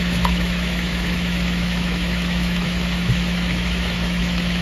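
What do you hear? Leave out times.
A large stockpot of seafood-boil broth at the boil gives a steady bubbling hiss that grows slightly louder. A few small knocks and splashes come as cut red potatoes are dropped in one at a time. A steady low hum runs underneath.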